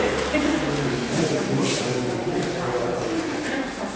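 Indistinct background chatter of spectators' voices in a sports hall, without clear words.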